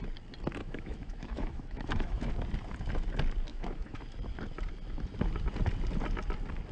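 Mountain bike rattling down a rocky dirt singletrack: an irregular clatter of knocks as the tyres, suspension and drivetrain hit stones, over a constant low rumble of ground and wind noise on the bike-mounted camera.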